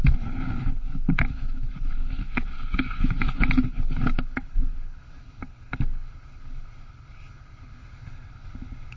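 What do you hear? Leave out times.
ATV engine running while riding over a gravel road.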